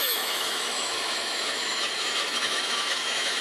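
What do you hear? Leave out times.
Rear-tine tiller running with 3D-printed plastic tines churning into turf and soil: a steady whirring, gritty scraping of dirt and grass.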